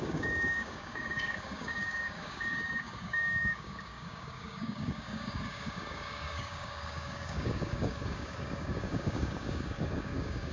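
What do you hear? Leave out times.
Wheel loader's diesel engine running as it maneuvers.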